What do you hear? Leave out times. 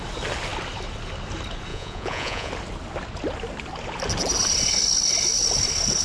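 Harbour water lapping and splashing at the shoreline, with wind on the microphone.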